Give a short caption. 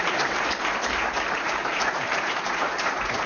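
An audience applauding steadily.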